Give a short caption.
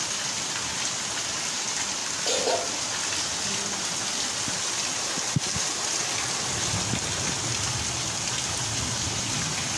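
Heavy rain pouring down steadily onto clay-tiled roofs and a waterlogged yard, a dense, even hiss.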